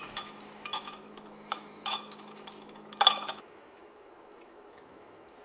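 A glass straw clinking against a drinking glass of iced coffee as it is stirred with ice: a few light, sharp clinks, the loudest about three seconds in.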